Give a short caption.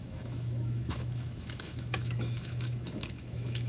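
Soft slime being squeezed and worked by hand, giving faint scattered clicks and crackles over a steady low hum.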